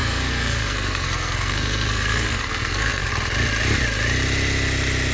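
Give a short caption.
BMW R1200 GS flat-twin engine running at low speed as the motorcycle rolls slowly along.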